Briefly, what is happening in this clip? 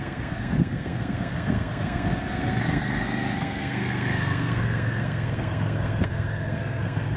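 Motor vehicle engine running close by on the road.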